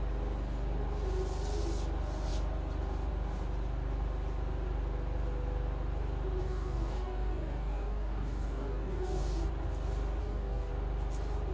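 A marker being drawn in short scratchy strokes along a ruler on pattern paper, over a steady low mechanical hum in the room.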